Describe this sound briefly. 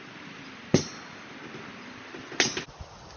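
Lacrosse shots at a goal.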